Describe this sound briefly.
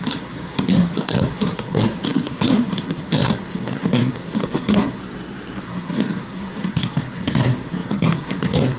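Plastic push-plunger hand chopper, filled with spinach, pumped by hand.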